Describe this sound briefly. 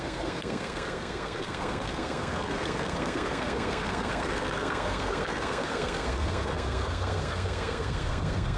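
Steady wash of lake water lapping.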